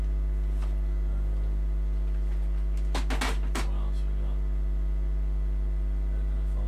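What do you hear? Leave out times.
Loud, steady electrical mains hum, a low buzz with a long ladder of overtones.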